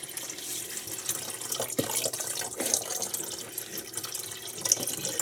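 Water pouring into the reservoir of a Mr. Coffee iced tea maker, a steady splashing pour, with a couple of light knocks about one and a half and two and a half seconds in.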